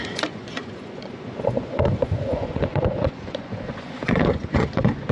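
Irregular scuffs and knocks of someone climbing down over rock with a handheld camera, the camera being handled close to the microphone, with a louder cluster of rustles and bumps near the end.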